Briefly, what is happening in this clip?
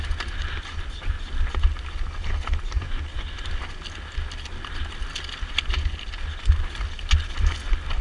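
Mountain bike descending a rocky trail at speed: tyres crunching over loose stones and the bike rattling with many irregular clicks, over a continuous low wind rumble on the camera's microphone.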